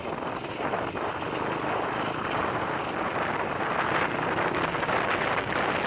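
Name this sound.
dirt bike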